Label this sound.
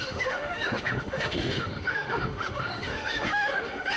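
gull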